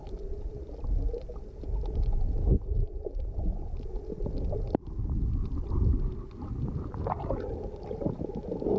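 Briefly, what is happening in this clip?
Muffled underwater rumble and gurgling of water moving against a submerged camera, a steady low noise that swells and eases.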